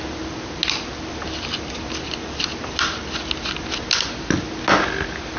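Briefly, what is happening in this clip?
Small, sharp metal clicks and taps at irregular intervals as a precision screwdriver works the screws out of a laptop hard drive's metal bracket and the bracket is handled. A faint steady hum lies underneath.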